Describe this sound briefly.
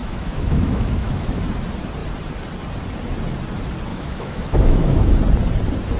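Steady rain with low rumbling thunder.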